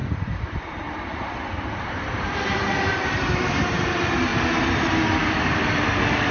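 OSCAR H-set double-deck electric train pulling into the station and slowing to stop. Its rumble grows steadily louder as it draws close, with steady motor whine tones that sink slowly in pitch.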